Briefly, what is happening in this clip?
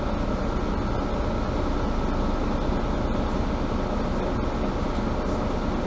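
Steady engine and running noise of a Mercedes-Benz Citaro G (C2) Euro 5 articulated diesel bus, heard from inside the cabin: an even drone with a constant high tone and no change in pace.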